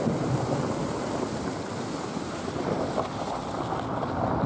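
Car's front tyre ploughing through muddy floodwater on a road, throwing up spray: a steady rushing splash.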